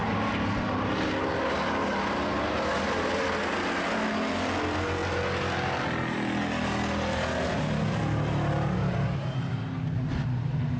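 Hobby stock race cars running hard at full throttle, several loud engine notes overlapping, their pitches shifting as the cars race side by side.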